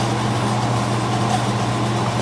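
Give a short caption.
A steady low hum.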